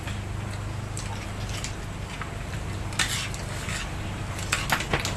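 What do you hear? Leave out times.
Scattered small clicks and clinks of clam shells and a spoon against plates as people eat cooked clams by hand.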